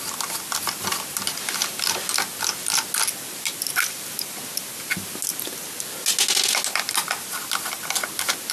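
Small screwdriver clicking and scraping in the screw heads and on the plastic case of a plug-in night light as its screws are undone. The clicks are irregular, with a quick run of them about two-thirds of the way through.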